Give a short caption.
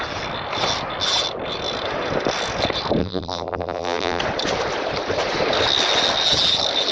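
Spinning reel whirring in two long stretches while a hooked chum salmon is played.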